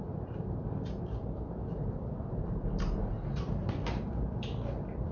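Small, sharp clicks and taps from handling a plastic drink cup, salad container and phone at a table, about eight spread over the few seconds, over a steady low room hum.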